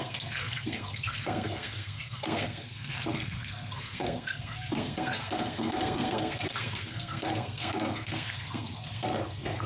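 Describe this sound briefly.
Shredded cabbage and egg stir-frying in a wok: a steady sizzle with frequent irregular scraping strokes as a silicone spatula stirs and tosses the food against the pan.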